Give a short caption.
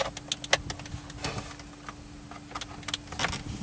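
Irregular sharp clicks and light plastic knocks of wiring connectors and a dash trim bezel being handled and pressed into a Dodge Ram pickup's dashboard, over a steady hum.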